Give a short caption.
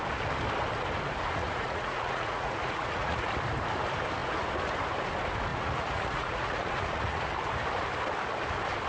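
Steady rushing of river water moving past the bank, with wind rumbling on the microphone.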